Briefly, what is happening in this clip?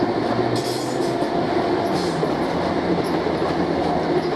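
Electric multiple-unit passenger train running past on the line: steady wheel-on-rail noise.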